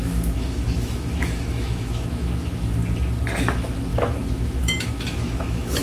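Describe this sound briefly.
Chopsticks and metal tongs clinking now and then against bowls and a pot of noodles at a table.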